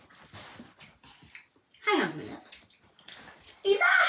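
A child chewing and tasting food, with faint wet mouth clicks, and about two seconds in a short vocal sound that slides down in pitch.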